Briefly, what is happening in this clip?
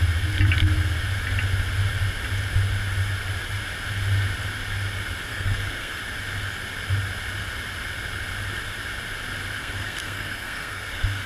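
Muffled low rumble of water heard through a GoPro's waterproof housing on the seabed.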